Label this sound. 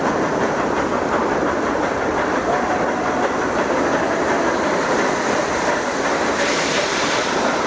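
train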